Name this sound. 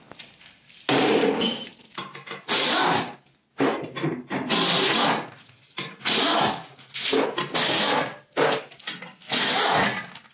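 power tool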